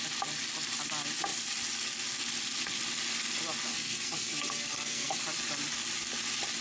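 Sliced onions, bell peppers and tomatoes sizzling as they fry in oil in a pot: a steady sizzle. A wooden spoon stirring them gives scattered sharp clicks and scrapes against the pot.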